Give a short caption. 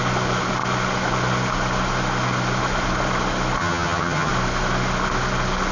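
Small aluminium boat's outboard motor running steadily under way, a constant low drone over the rush of water and spray along the hull.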